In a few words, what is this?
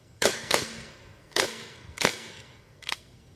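air revolver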